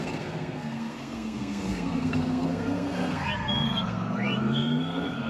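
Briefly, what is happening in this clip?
A car engine revving hard and repeatedly, its pitch swinging up and down, as the car spins its rear tyres in a burnout and drift. The tyres screech and skid throughout.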